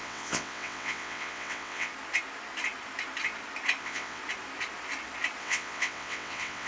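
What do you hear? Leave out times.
Irregular light metal clinks and knocks as a sheet-iron treadle pedal plate is handled and bolted onto the iron frame of a sewing-machine stand.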